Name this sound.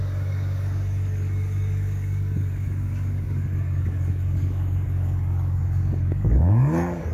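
car engine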